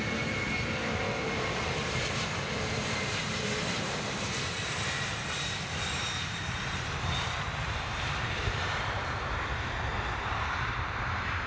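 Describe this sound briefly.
A KLM Boeing 747-400's four turbofan engines spooling up for the takeoff roll.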